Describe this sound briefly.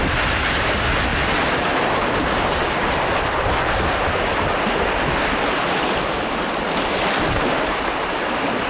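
River rapids rushing close to a kayak-mounted microphone, with wind buffeting the mic.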